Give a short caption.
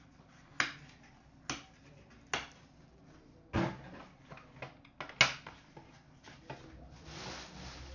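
Trading card packs being opened and handled over a glass counter: scattered sharp taps and clicks.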